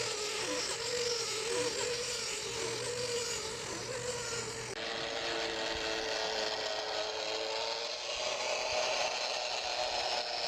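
Small motors and gearing of model trams on a garden railway, running along the track with a steady whine over wheel-on-rail noise. The whine wavers at first and changes abruptly about four and a half seconds in, when a second tram is heard.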